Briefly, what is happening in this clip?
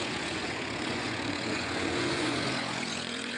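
Racing go-kart engines on the circuit, their pitch rising and falling over and over as the karts brake into corners and accelerate out of them.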